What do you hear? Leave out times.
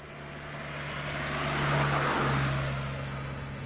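A car driving past over a steady low hum.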